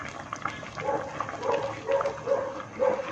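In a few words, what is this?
dog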